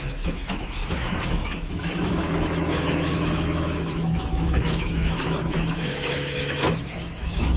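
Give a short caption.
Automatic sleeve-placket sewing machines with Brother 7300 sewing heads running in cycles.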